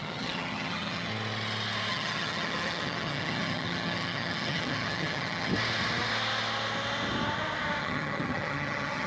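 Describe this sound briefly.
A V-plow truck's engine running hard as it works through the drifts, its pitch rising and falling a little.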